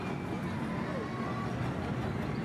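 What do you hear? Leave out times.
Suspended roller coaster train running along its overhead track.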